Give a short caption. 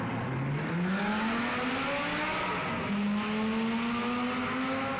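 Several supercar engines accelerating hard past one after another, each revving up in a rising whine, dropping at a gear change and climbing again, with the sweeps overlapping. Loud throughout.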